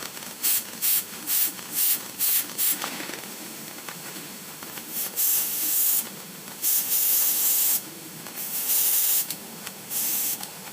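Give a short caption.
Airbrush spraying paint in hissing bursts: a quick run of short spurts.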